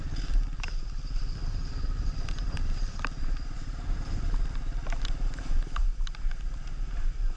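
Motorcycle engine running steadily underway, a low rumble with a fine, even pulse, with scattered short clicks over it.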